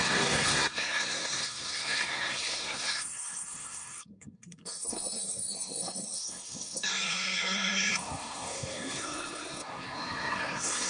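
Power tools grinding steel in a string of short clips: a belt grinder, then an angle grinder with a steady motor whine. The sound changes abruptly every few seconds, with a whine that glides in pitch near the end.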